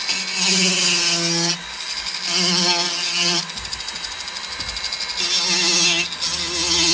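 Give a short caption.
High-speed rotary carving tool running with a steady high whine.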